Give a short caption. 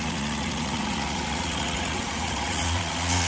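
Toyota Land Cruiser FJ45's carburetted inline-six petrol engine, running again after 25 years laid up. It idles steadily.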